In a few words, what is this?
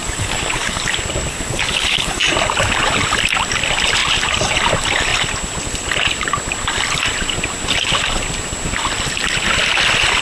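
water splashing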